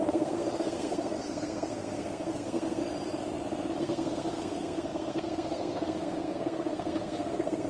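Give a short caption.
Motorized pesticide sprayer running steadily while spraying plants, a continuous even hum with no breaks.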